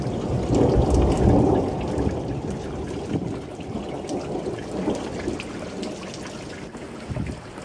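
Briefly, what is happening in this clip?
Rain falling on a paved yard, splashing into puddles, with several long low rumbles that swell and fade.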